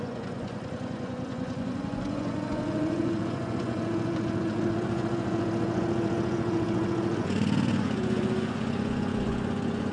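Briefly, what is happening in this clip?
Engine of a home-built amphibious boat running steadily as it drives across sand on its wheels.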